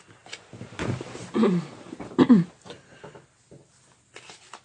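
Trading cards being shuffled and handled, with a brief rustle and small clicks, broken by two short vocal sounds that fall in pitch.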